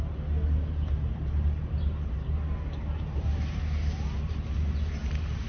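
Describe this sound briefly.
Steady low outdoor rumble, with no distinct event standing out.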